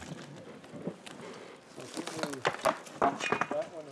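Rocks knocking against each other as they are moved by hand: a few sharp clacks in the second half, with people talking faintly.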